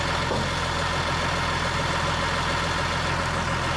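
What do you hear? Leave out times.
John Deere 3350 tractor's diesel engine idling steadily.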